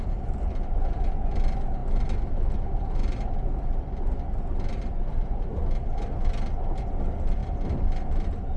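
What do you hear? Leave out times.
Expo Line SkyTrain, a linear-induction-motor train, running along its track: a steady rumble with a whining motor tone.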